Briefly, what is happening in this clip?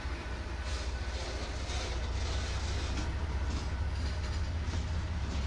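Freight train rolling slowly past, its cars clicking and rattling over the yard track with a thin, steady high squeal from the wheels.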